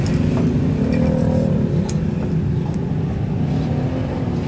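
Loud, steady low rumble of a motor vehicle engine running.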